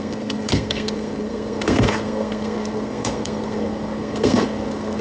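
Spoon stirring and scooping thick idli batter in a bowl: a few scattered clicks and knocks of the spoon against the bowl, the loudest about one and a half seconds in, over a faint steady hum.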